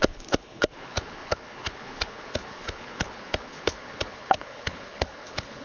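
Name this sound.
mortar and pestle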